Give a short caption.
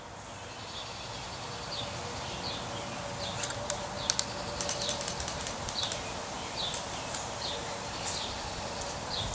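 A small bird chirps over and over above a steady low outdoor hum.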